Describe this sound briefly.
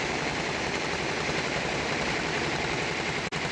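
Massed machine-gun fire: many automatic weapons firing together in one dense, unbroken rattle.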